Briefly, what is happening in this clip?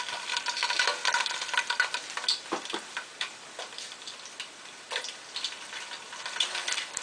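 Chopped red onion sizzling in hot oil in a stainless steel pot.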